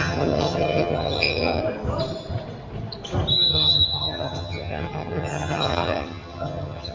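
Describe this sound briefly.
Indoor futsal game on a wooden sports-hall floor: repeated knocks of the ball being kicked and bouncing, with players shouting, all echoing in the large hall.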